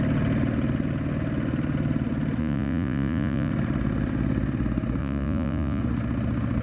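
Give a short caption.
Single-cylinder diesel engine of a two-wheel walking tractor running steadily while it pulls a loaded trailer through mud.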